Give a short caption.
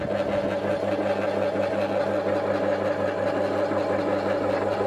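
Tanico TYK-20 tabletop vegetable slicer running with no load: its electric motor and spinning cutting disc give a loud, steady low hum with a higher whine above it.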